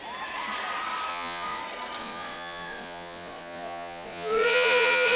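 The FIRST Robotics Competition field's train-whistle sound comes on suddenly about four seconds in and is held steady to the end, marking the start of the endgame with 30 seconds left in the match. Before it there is only faint arena background.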